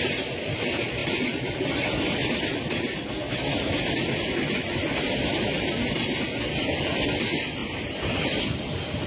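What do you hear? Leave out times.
Freight train of container flatcars and car-carrier wagons rolling past close by, with a dense rumble and clattering wheels.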